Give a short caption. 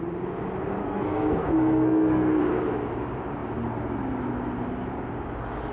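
Supercar engines in three short takes: a Porsche 918 Spyder's V8 driving off.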